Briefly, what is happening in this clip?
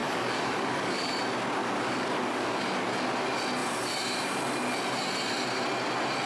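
R142 subway train rolling slowly into the station alongside the platform.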